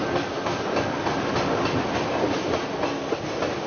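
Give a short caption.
Vintage wooden Buenos Aires Underground car (Line A's La Brugeoise stock) running through a tunnel: a loud, steady rumble and rattle with constant clickety-clack of the wheels over the rail joints.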